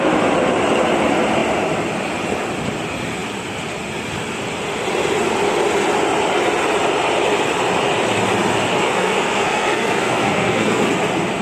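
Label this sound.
train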